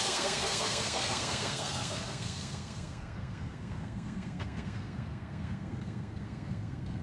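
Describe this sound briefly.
1935 Orenstein & Koppel 0-4-0 narrow-gauge steam locomotive running.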